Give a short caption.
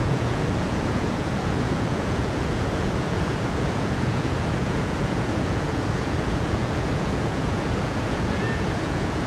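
Flowing water rushing steadily, an even, unbroken noise with a deep, full body.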